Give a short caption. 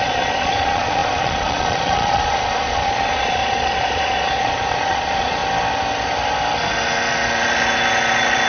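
Riken MP-8 electric hydraulic pump switched on, running steadily with a hum and whine as it builds pressure in a hydraulic cylinder.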